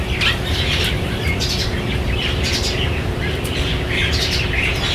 湖埔路, Lieyu Township - Birds singing
Birds singing, Traffic Sound, In the Bus station, Dogs barking
Zoom H2n MS+XY